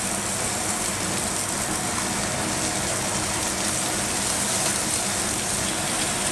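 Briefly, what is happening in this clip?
Beef searing in hot oil in a frying pan, a steady sizzling hiss.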